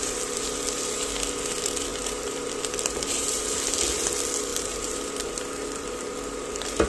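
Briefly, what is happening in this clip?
Spiced French beans sizzling faintly in a hot kadhai, a steady even crackle, with light scrapes of a wooden spatula as they are scooped into a bowl. A steady low hum from the induction cooktop runs underneath.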